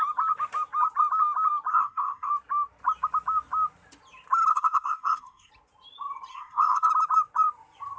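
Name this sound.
zebra dove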